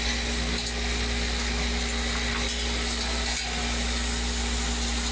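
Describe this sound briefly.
Pouch packing machine with a vibratory bowl spoon feeder running.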